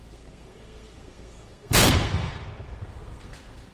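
A single loud salute gunshot of a military honours ceremony: one sharp blast about halfway through that echoes away over about a second.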